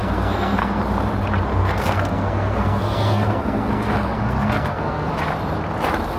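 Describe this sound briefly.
A motor running steadily with a low hum.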